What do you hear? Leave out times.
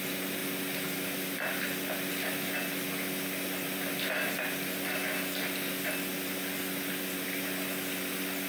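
Kittens eating from small bowls, giving a few light clinks and ticks at the bowls, over a steady room hum with a low tone in it.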